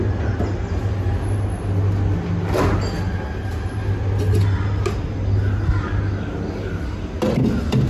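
Kitchen handling noises over a low steady hum: a few scattered clicks and taps, then a cluster of loud knocks about seven and a half seconds in as a refrigerator door is opened and a steel container is handled.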